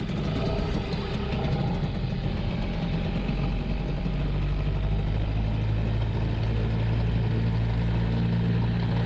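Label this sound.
outboard motor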